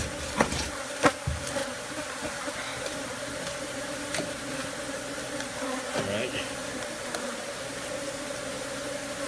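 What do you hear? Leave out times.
Steady drone of a disturbed colony of Africanized honey bees, many flying at once while their nest is cut open, with a few sharp knocks and scrapes as the honeycomb is worked by hand.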